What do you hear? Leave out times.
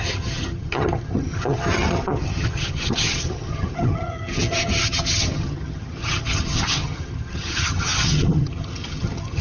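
A large knife slicing and trimming raw lamb on a wooden cutting board: repeated short scraping strokes and knocks of the blade on the board.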